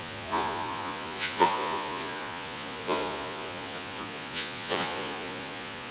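Tennis rally: four sharp racket-on-ball hits a second or two apart, the loudest about one and a half seconds in, with a couple of fainter ball bounces between them. Each hit rings briefly in the indoor hall.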